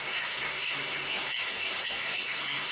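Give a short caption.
Small birds chirping.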